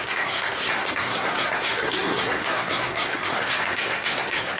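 Audience applause from a full hall, dense and even, fading out near the end. It opens with a single sharp knock just before the clapping starts.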